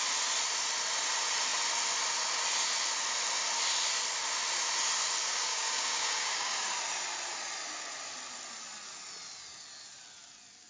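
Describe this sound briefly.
Corded electric drill spinning a grinding disc with a steady high whine.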